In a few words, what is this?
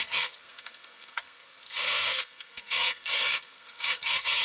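sewing machine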